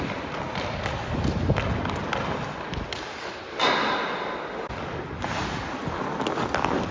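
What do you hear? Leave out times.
Ice hockey skates scraping and carving on rink ice while a stick taps and pushes a puck, with scattered knocks.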